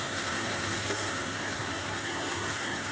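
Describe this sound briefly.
Rice combine harvester running steadily while cutting standing rice, a constant engine hum.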